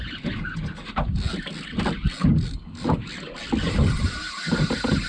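Water slapping against the hull of a small fishing boat, with irregular low knocks and wind buffeting the microphone.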